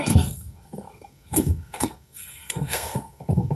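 Soft whispered or muttered voice with scattered clicks and knocks of handling inside a car, two sharper knocks about a second in and near the end.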